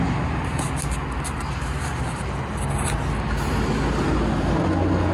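Paper pages of a ring-binder manual being handled and turned: faint rustles and crinkles about a second in and again around three seconds, over a steady low background rumble.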